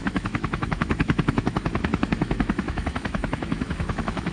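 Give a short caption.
DJI Phantom quadcopter's motors and propellers buzzing steadily in flight, a fast, even pulsing.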